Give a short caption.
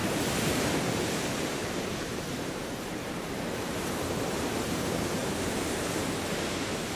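Sea waves washing ashore.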